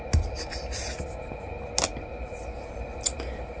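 Tarot cards being handled on the table: a sharp tap about a third of a second in, a few quick papery slides, and another tap about two seconds in, over a faint steady hum.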